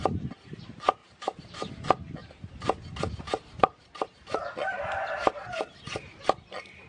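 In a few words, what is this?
cleaver chopping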